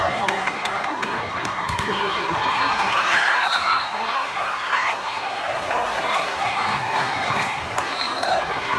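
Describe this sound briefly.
A crowd of young voices shouting and cheering throughout.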